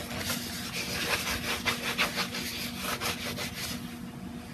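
A baby wipe rubbing over the canvas of a vintage Louis Vuitton Toiletry 26 bag, in repeated short wiping strokes that die away about four seconds in.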